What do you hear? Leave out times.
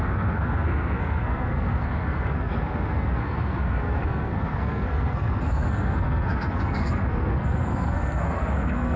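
Outdoor ambience: birds calling over a steady low hum and hiss.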